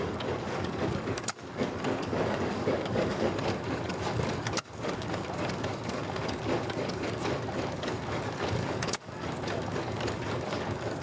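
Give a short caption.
Old stationary engines running, heard as a string of short takes.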